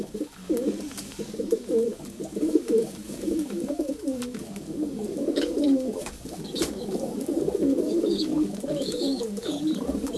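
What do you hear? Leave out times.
A flock of domestic pigeons cooing, many overlapping low, wavering calls. Several brief noisy flurries break in.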